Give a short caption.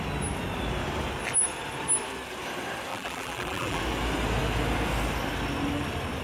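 Garbage truck's diesel engine running low and steady.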